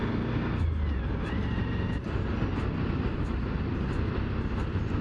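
Suzuki V-Strom 1000's V-twin engine running steadily at road speed, with wind rushing over the rider's microphone.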